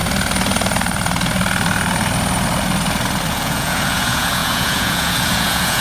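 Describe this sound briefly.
Eurocopter EC130 helicopter running on the ground, with a steady turbine whine and the rotor turning.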